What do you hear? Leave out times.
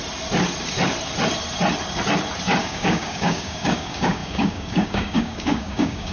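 Steam locomotive pulling a train away from a station.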